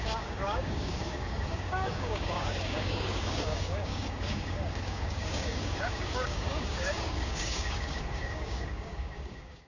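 Steady low engine rumble at a fire scene, under the hiss of a fire hose spraying and indistinct shouting voices, with a few sharp knocks; the sound fades out near the end.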